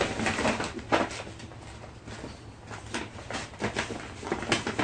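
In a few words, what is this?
paper packaging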